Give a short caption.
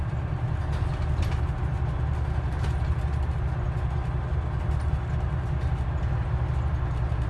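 Scania N94UD double-decker bus heard from inside on the upper deck while it drives along: a steady low diesel drone with a few faint whining tones, and scattered small rattles and knocks from the body.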